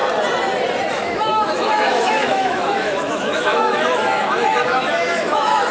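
Many voices talking and calling out over one another in the chamber: members of parliament heckling from the benches while the speaker at the rostrum waits.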